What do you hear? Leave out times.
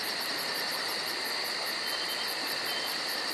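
Steady high-pitched insect chirring, like a cricket chorus: a continuous trill with a fast, even pulse.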